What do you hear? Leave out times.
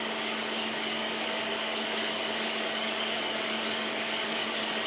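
Cooling blower of an air-cooled argon ion laser running steadily.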